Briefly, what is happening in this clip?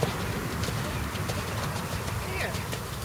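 Hoofbeats of a horse trotting in a sand arena.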